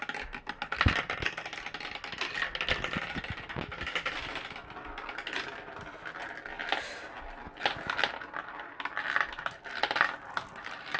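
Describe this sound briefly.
Marbles rolling and clattering through a plastic tube marble run, with many small clicks and rattles and stretches of steady rolling hiss as they circle the funnel bowl.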